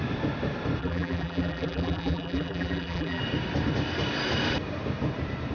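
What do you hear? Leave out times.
Glacier Express train running on its rails, heard from aboard: a steady rumble of wheels and carriage, with faint whining tones that drift slowly in pitch.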